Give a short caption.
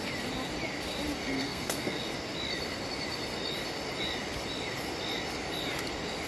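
Tropical forest at night: a steady rushing hiss.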